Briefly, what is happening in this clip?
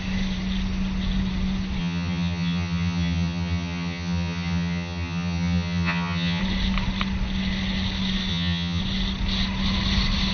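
Boat engine running at a steady, even drone while under way, with water hissing past the hull.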